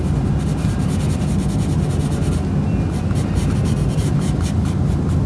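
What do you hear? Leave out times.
Pencil scratching on sketchbook paper in many short, quick shading strokes, over a steady low hum.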